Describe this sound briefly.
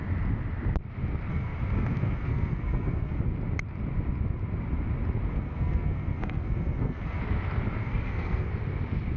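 Wind buffeting a DJI Action 2 camera's microphone while riding at speed through heavy rain, over a steady hiss of rain and wet road.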